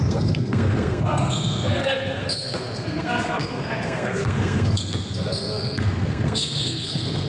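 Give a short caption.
Live basketball game in an indoor gym: sneakers squeaking on the hardwood floor, the ball bouncing, and players calling out to each other.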